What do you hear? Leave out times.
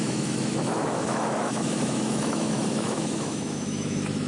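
Rigid inflatable speedboat's engine running steadily under way, a constant drone with wind and water rushing past.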